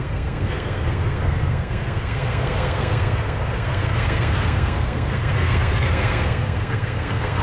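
Double-stack intermodal freight cars rolling past: a steady low rumble of steel wheels on rail, with the rolling noise swelling a little past the middle.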